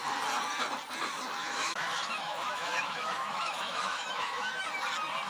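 A large flock of white domestic geese honking together, many overlapping calls without a break.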